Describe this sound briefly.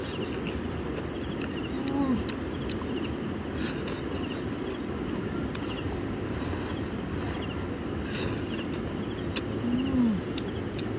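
Steady chirring of insects, with a few short clicks and smacking, sucking mouth sounds of someone eating crab by hand.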